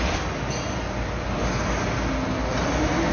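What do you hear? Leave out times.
Low, steady rumble of heavy diesel truck engines and cargo-handling machinery, with a few short hisses. The sound changes abruptly several times.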